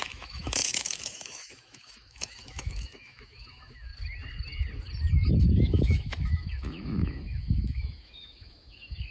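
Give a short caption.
Meadow ambience: small birds chirping faintly through a steady high-pitched whine.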